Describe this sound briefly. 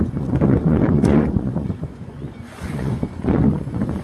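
Wind buffeting the microphone in gusts.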